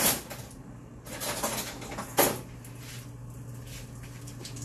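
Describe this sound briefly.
Rustling and clattering of things being handled.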